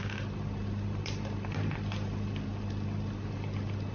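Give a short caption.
Black vinyl masking film being peeled off painted sign lettering, giving a few sharp crackles and snaps.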